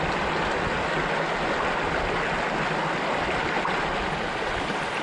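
Shallow river water rushing over rocky ledges in small rapids: a steady rush that cuts off abruptly about four and a half seconds in.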